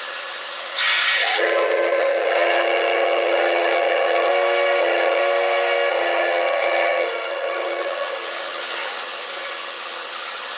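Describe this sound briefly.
D51 498 steam locomotive standing with a steady hiss of steam.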